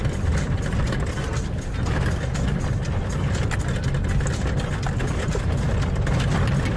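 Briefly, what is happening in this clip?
Truck driving through overgrown brush, heard from inside the cab: a steady low engine and road rumble, with constant crackling and scraping as tall grass and branches rake along the body.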